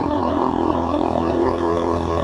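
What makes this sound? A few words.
motorcycle engine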